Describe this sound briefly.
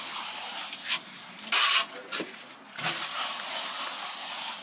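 Steel trowel feathering wet stucco base coat over embedded mesh on a wall.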